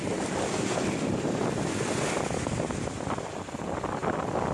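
Seawater surging and rushing in foaming waves across flooded ground as the sea rises over the shore, with wind buffeting the microphone.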